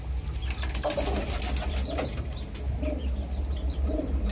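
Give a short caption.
Birds calling in a backyard pigeon loft: short clucking calls scattered through, irregularly.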